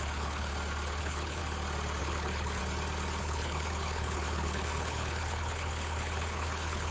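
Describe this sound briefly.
Allis-Chalmers 6080 tractor's diesel engine running, heard from the operator's seat.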